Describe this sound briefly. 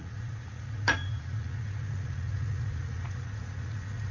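A steady low hum with a ladle and utensils clinking now and then against a clay cooking pot.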